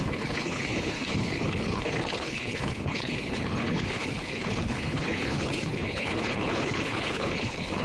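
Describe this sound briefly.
Mountain bike descending a dirt trail: steady tyre noise on loose dirt, with frequent knocks and rattles from the bike over bumps.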